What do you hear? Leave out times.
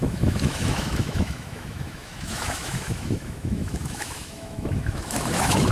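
Wind rumbling on the microphone, swelling and fading, over a 4.5 m Hannibal speedboat running fast on open water with its outboard motor.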